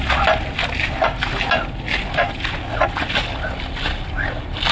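Floor squeegees shoving water across a soaked wool rug on concrete: a run of wet slaps and splashes, the sharpest three in the first two and a half seconds, then softer ones.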